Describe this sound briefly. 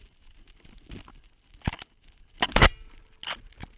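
Irregular sharp knocks, cracks and scrapes on a dog-worn harness camera.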